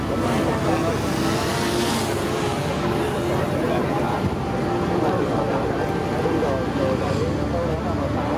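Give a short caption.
A motor vehicle running steadily, with a murmur of people talking around it.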